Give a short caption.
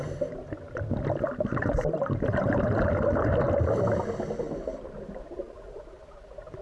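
Scuba diver breathing through a regulator underwater.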